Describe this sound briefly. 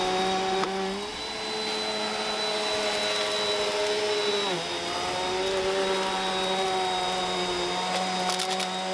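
Eureka Airspeed bagless upright vacuum cleaner running on carpet: a steady motor hum with a thin high whine.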